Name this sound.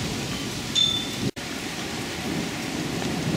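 thunder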